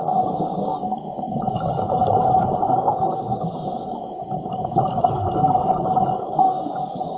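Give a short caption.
Scuba diver breathing underwater through a regulator.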